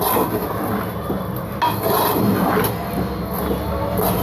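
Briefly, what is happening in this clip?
Wooden spatula knocking and scraping against the side of a cooking pot while stirring cooked rice.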